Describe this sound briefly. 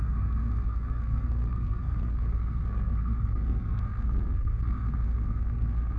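Steady wind noise over the microphone of a camera mounted on a moving motorbike, with the bike's engine running at an even pace underneath.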